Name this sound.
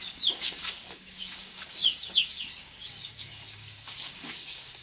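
chicken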